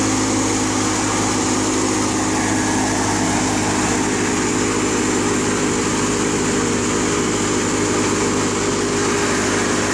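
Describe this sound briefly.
Tractor-powered threshing machine running steadily while threshing gram (chickpeas): a loud, constant drone of engine and threshing drum with a steady low hum.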